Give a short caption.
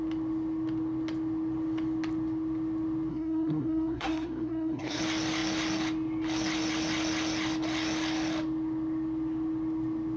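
A steady hum throughout.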